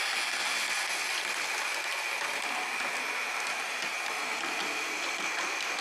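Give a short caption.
H0-scale model railcar running on the layout's track.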